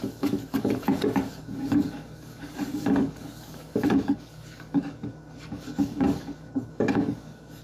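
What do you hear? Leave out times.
Dishes being washed by hand at a sink: a metal bowl and other dishware scrubbed, rubbed and set down, giving irregular knocks and clinks, with water dripping.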